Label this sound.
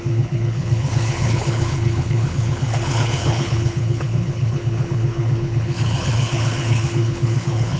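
sea waves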